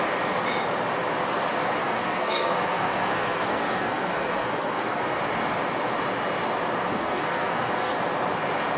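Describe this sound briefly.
Steady, even roar of city background noise, with no distinct events.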